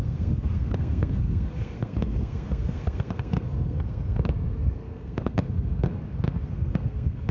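Aerial fireworks shells bursting: many scattered sharp pops and crackles over a heavy low rumble of wind on the microphone.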